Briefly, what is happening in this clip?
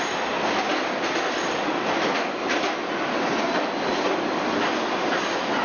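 New York City subway train pulling into an underground station, its cars rolling past along the platform. The rolling noise is steady and loud, broken by irregular clicks of the wheels over the rail joints.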